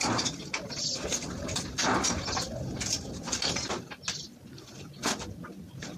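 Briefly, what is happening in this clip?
Scattered knocks, clicks and scraping of hands and small tools working fittings on a tiled wall, in a small tiled room.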